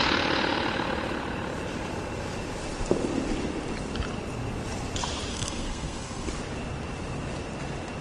In a square room of Ujazdow Castle, Warszawa, with walls, floor & Ceiling made of smooth stone, & (important detail) the top of the walls a little rounded to join the ceiling, here are a few basic exercices of « barehand acoustics ». With fingers snapping, hands clapings & steps taping one can reveal the reverberation & the floating echoe from the center point of the room. With the voice speaking & then singing, one can find its resonnance frequency (around 320Hz here), & almost measure its size by the ear...
Warsaw, Poland, 6 August 2000, ~16:00